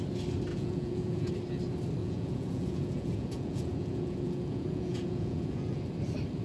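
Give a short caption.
Cabin noise inside a jet airliner in flight on its descent: the steady rumble of the engines and the airflow, with a steady hum running through it.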